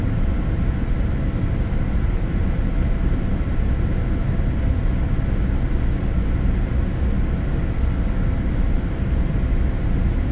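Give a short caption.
Steady flight-deck noise of a Boeing 787 climbing out: a constant low rumble of airflow and engines.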